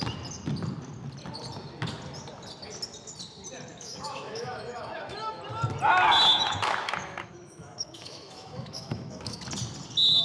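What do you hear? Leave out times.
Basketball game sounds on a hardwood gym floor: a ball bouncing and players' voices echoing in the hall.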